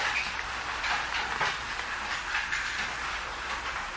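Steady background hiss with a low hum under it, flickering slightly, in a pause between sentences of a spoken lecture.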